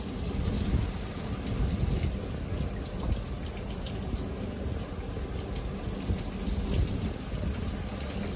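Heavy rain pouring onto a ship's open deck over a rough sea, with a steady low rumble underneath.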